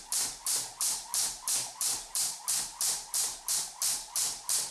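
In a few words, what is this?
jump rope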